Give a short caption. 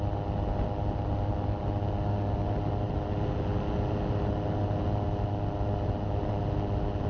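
Engine and propeller of a Revo weight-shift light-sport trike running steadily in flight, a constant pitched drone.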